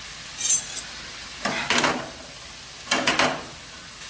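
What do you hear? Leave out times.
Two steel ladles tossing noodles and vegetables in a kadai, scraping and clanking against the pan in short, irregular strokes, over a steady sizzle of frying.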